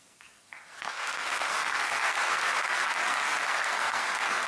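Audience applauding, starting about a second in after a brief quiet and holding steady.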